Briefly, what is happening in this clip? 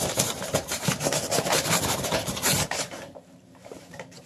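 Sheet of junk-mail paper rustling and scraping over carpet as it is waggled under a door and a cat paws at it, in bursts with short pauses.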